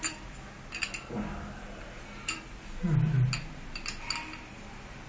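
Scattered metallic clicks and clinks of an open-end spanner and a nut and washer on a washbasin's wall fixing bolt as the nut is fitted and tightened. A short low voice-like sound comes just past halfway and is the loudest part.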